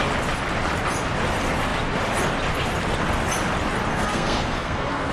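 Loud, steady rumbling noise with faint rattling over it during the shaking of the 2011 Tōhoku earthquake.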